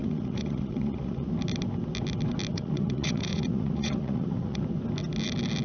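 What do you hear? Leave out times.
A car driving along a dirt road mixed with a little asphalt, with a steady low road rumble and the rattly hiss of tyres on the loose surface.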